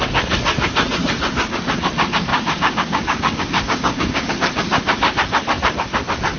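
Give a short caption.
Steam train running along at speed with a steady, rapid beat, heard from one of its carriages.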